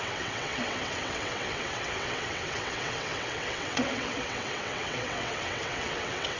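Potato perkedel frying in hot oil: a steady sizzle throughout, with two light clicks, about three and a half seconds in and near the end, from the wire skimmer working in the pan.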